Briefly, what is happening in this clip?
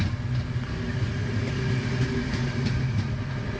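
Intercity train of NS ICRm passenger coaches rolling past along the platform, wheels clicking over rail joints with a steady low rumble.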